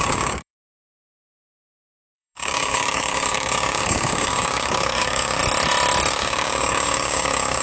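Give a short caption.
Soil-sampling drill rig's engine running steadily with mechanical noise, heard in four separate stretches cut apart by silent gaps; in the later stretches a strong steady low hum sits under the noise.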